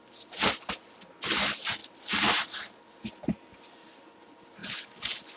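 Bubble wrap and a cardboard box being handled, crinkling and rustling in several short bursts.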